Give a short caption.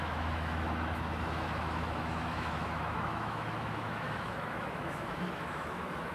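Road traffic: a steady hiss of passing cars.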